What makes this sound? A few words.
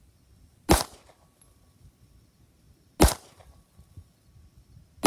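handgun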